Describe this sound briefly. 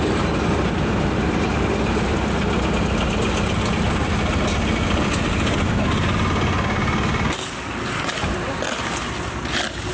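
Road traffic passing.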